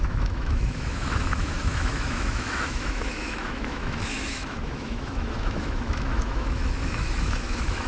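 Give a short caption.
Mountain bike riding down a loose dirt trail: wind buffeting the camera microphone over steady tyre noise on the dirt, with scattered sharp clicks and rattles from the bike.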